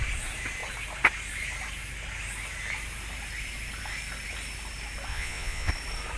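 A few soft footsteps on a paved path over quiet outdoor background, with one sharp click about a second in and a thin, high steady whine in the second half.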